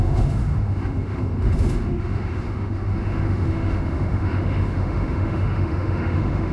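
Scania DC09 five-cylinder diesel of a city bus running under way, heard from inside the bus, with a couple of sharp knocks or rattles in the first two seconds. A hiss of air starts suddenly near the end.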